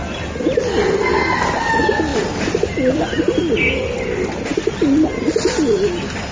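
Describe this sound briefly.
A flock of domestic pigeons cooing over and over, low warbling calls overlapping one another, with a few short sharp clicks now and then.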